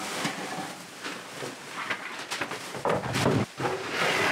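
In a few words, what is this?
dustpan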